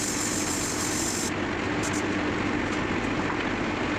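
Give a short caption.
Airbrush compressor running with a steady hum. Over it, the airbrush's air hiss starts and stops several times as the trigger is pressed and released.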